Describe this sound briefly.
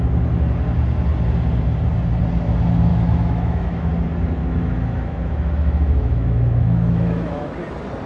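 A low, steady motor rumble with a droning hum that shifts a little in pitch, over a faint background of city noise.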